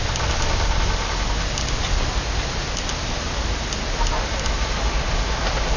Amb - Bamboos creaking and rustling with the wind
A bamboo grove near the Anse Des Cascades (Reunion Island, St Rose). Bamboos creaks as they hit each others with the wind, their leaves rustle in the wind. The waves from the nearby Indian Ocean can be heard.
Multiple takes separated by silences.
Recorded with : Zoom H1 stereo mic (1st gen)